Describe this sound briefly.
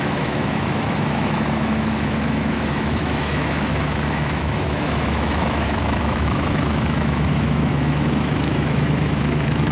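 Medical helicopter's rotor and turbine engines running steadily as it lands.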